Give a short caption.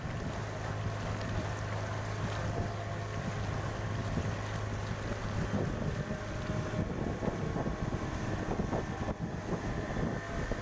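Speedboat's Yamaha 40 hp outboard motor running steadily under way, with water rushing along the hull and wind buffeting the microphone.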